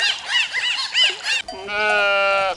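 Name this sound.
dolphin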